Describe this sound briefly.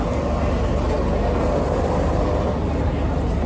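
Steady rumble of road traffic.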